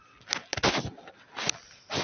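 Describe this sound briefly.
Fingers tapping and handling a smartphone: a run of irregular, sharp clicks and knocks, some in quick succession.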